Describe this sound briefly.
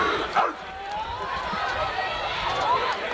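Crowd of spectators in the stands shouting and cheering during a track race, many voices overlapping.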